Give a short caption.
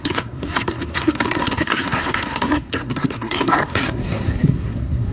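Metal cake server scraping and knocking against the inside of a plastic bucket as it stirs thinned mortar mix.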